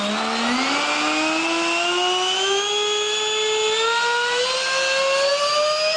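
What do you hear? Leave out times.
A 70 mm eight-bladed electric ducted fan, driven by a 4800 kV E-flite brushless motor on a 3-cell battery, run up for a static thrust test.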